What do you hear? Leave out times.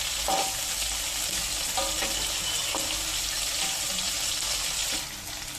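Salted peda fish, garlic and shallots sizzling in hot oil in a wok, stirred with a metal spatula that scrapes and knocks against the pan several times.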